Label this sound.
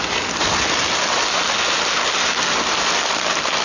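tissue paper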